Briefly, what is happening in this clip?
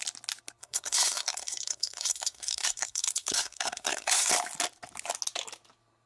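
Foil wrapper of a trading-card pack being torn open and crinkled.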